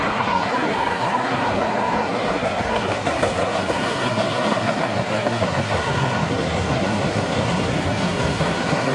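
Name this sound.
freight train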